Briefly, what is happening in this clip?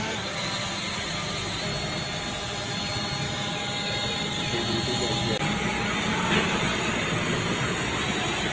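UPAir ONE Plus 4K quadcopter drone flying overhead, its propellers giving a steady whine of several tones.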